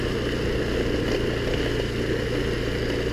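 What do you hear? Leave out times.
Honda scooter's small engine running steadily while riding, with a few brief sharp knocks along the way.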